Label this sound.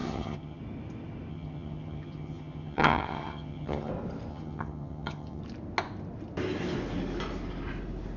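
water pouring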